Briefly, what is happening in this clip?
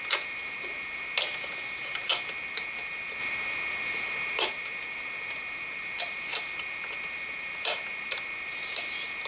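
Long metal screwdriver clicking and tapping against the metal fins of a Noctua NH-L12 low-profile CPU cooler and its spring-loaded mounting screw while it is fished into place to catch the screw.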